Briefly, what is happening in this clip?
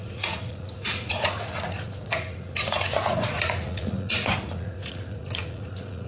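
A slotted metal spatula stirring beef pieces in thick masala paste inside a pressure cooker, with irregular scrapes and clinks against the pot.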